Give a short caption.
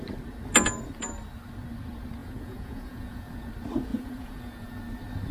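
Electric trolling motor humming steadily over low wind rumble.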